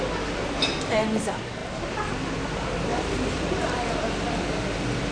Rua da Barroca, Lissabon, Portugali - Garbage truck in Bairro Alto
Garbage truck shattering glass in Bairro Alto.